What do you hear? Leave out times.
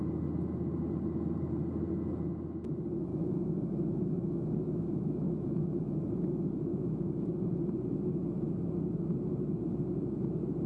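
Steady engine and airflow noise in the passenger cabin of a Boeing 737-800 in flight, heard from a window seat.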